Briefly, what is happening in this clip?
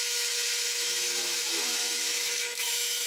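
Metal lathe running steadily with a constant whine and hiss as the front of a freshly cut external thread is relieved.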